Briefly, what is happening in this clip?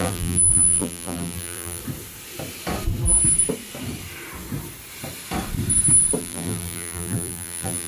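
Automatic folding-mask machine with valve welding running in its production cycle: pneumatic cylinders clacking and venting air in a busy, repeating rhythm.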